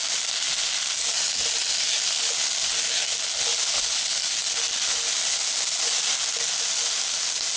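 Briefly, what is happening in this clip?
Green bell pepper being torn apart by hand, a string of sharp crunchy snaps with short pauses between them.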